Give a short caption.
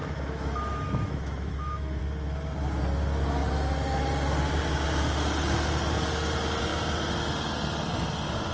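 Caterpillar 259D compact track loader's diesel engine running and revving up and down as it drives and turns.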